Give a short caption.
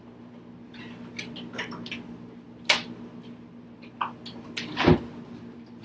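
Kitchen clatter: a cooking pan being handled and set on the stove, with scattered clanks and clicks.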